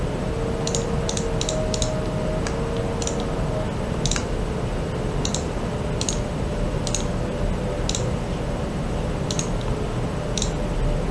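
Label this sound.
computer mouse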